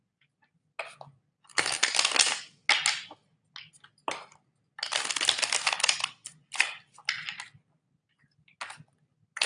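A deck of tarot cards being shuffled by hand: dry papery rustling and riffling in several bursts of about a second each, with short pauses between.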